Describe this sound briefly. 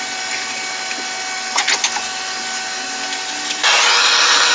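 An angle grinder grinding a steel bar clamped in a vise.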